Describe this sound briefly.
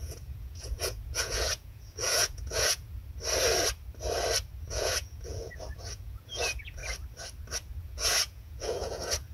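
Oil paint being worked onto a large canvas in many short, irregular scraping strokes, some coming in quick runs.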